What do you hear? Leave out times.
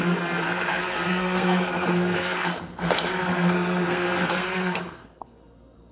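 Stainless-steel immersion blender running as it purées thick cooked barbecue sauce smooth.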